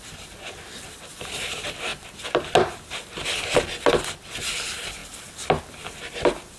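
Spatula scraping and pressing crumbly cookie dough against the sides of a bowl, mashing flour into creamed butter. From about two and a half seconds in, about seven sharp knocks as the spatula strikes the bowl.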